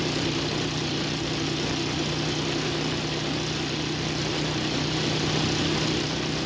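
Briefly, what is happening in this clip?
Motorcycle engine running at a steady cruise with heavy wind noise over the microphone.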